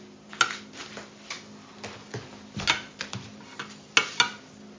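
Light clicks and knocks of tableware being handled around a pan of lentils and bowls of rice, about ten irregular taps, the loudest pair a little past three and a half seconds in. A faint steady hum runs underneath.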